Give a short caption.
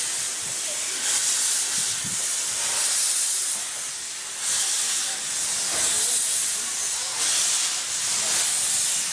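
Steam hissing from the cylinder drain cocks of Talyllyn Railway No. 6 'Douglas', an Andrew Barclay 0-4-0 well tank steam locomotive, as it moves slowly along the platform.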